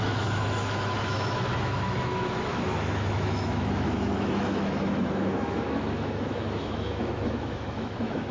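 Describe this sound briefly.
Diesel-hauled express train passing close.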